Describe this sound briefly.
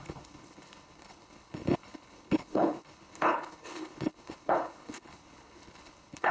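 Chef's knife chopping down through a soft pressed sweet-dough piece and striking the wooden tabletop.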